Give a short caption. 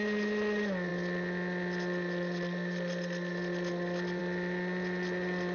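Electric motor and pusher propeller of a Multiplex EasyStar RC plane, heard through its onboard camera.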